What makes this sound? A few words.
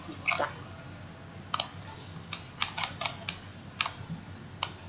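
computer mouse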